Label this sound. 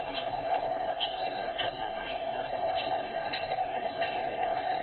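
animal chorus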